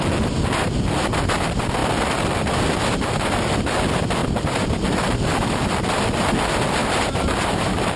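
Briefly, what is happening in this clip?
Heavy wind rush buffeting the microphone of a camera mounted on a motorcycle at road speed, a steady loud roar of noise that dips briefly a few times.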